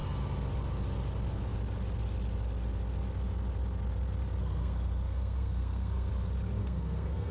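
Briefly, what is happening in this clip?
Car engines running.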